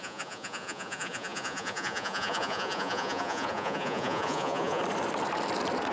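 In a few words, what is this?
steam locomotive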